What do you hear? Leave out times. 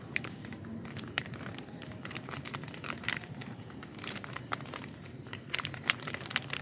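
Crickets chirping in a fast pulsing trill.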